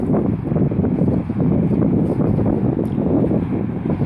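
Wind blowing across a phone's microphone: a loud, low noise that gusts unevenly.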